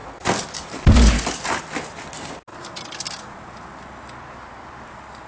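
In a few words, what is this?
bang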